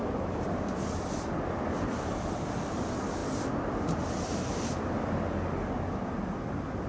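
Hand sanding of primer surfacer on car body panels: a few rubbing strokes of abrasive paper, about half a second in and again around three and a half to four and a half seconds in, over a steady background rumble.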